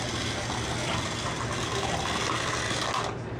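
Toy slot cars running on a plastic track: their small electric motors and gears whir steadily, with a few sharp clicks and knocks. The whir cuts off about two and a half seconds in, just after the loudest knock.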